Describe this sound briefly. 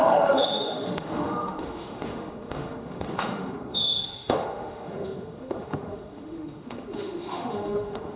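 Badminton rally in a large echoing gym: sharp racket strikes on the shuttlecock and short high shoe squeaks on the wooden floor.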